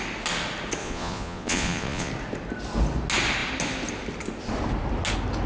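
Elbow crutches and footsteps knocking on a hard floor: irregular sharp taps and thuds, about seven in all, with a short echo after each.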